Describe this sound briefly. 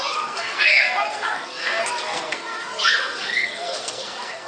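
Children playing, with several young voices talking and calling out over one another.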